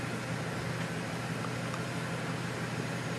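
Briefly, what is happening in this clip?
Vehicle engine idling, a steady low hum that does not change.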